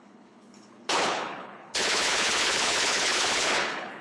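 A fully automatic gun firing at an indoor range: one shot about a second in, then a long burst of nearly two seconds, with the shots ringing off the range walls.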